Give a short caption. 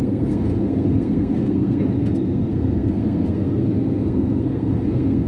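Steady cabin roar of a jet airliner descending on approach, heard from a window seat beside the wing-mounted turbofan engine: an even, deep rush of engine and airflow noise with a faint steady hum.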